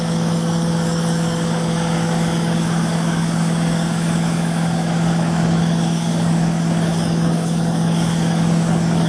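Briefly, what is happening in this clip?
Truck-mounted carpet extraction unit running steadily, its vacuum pulling through the hose and cleaning wand as steaming hot water is sprayed into the carpet and sucked back up: a constant hum over a hiss.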